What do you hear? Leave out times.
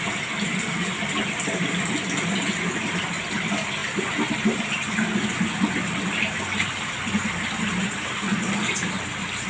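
Steady rush of running water in a large aquarium tank, from its filtration keeping the water circulating.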